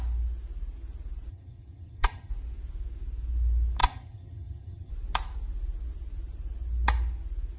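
Six sharp clicks, spaced irregularly about one and a half to two seconds apart, over a low rumble that swells three times.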